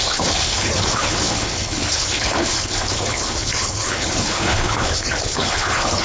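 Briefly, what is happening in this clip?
Lime whitewash (hydrated lime, salt and water) being stirred in a bucket with a flat wooden stick: faint sloshing and small liquid splashes throughout, with a few soft thumps.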